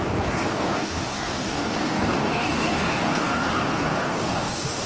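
Caterpillar-themed children's roller coaster train rolling along its steel track: a steady rolling noise, with a hiss from the wheels that comes in twice.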